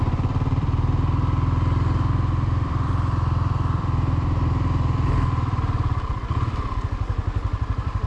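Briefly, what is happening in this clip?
Small-displacement motorcycle engine running steadily.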